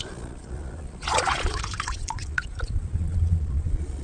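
Creek water sloshing and splashing around a person wading into deeper water, with a short flurry of splashing about a second in.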